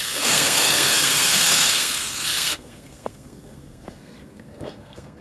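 Ryobi half-inch-chuck power drill running at full speed with a high whine, spinning a paint-mixer paddle used as a propeller and churning the water, for about three seconds before it drops away sharply. The small propeller gives almost no thrust.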